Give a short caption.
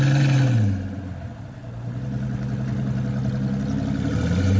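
Pagani Huayra's twin-turbo V12 revved in about six short rises and falls, the last a longer pull as the car accelerates away.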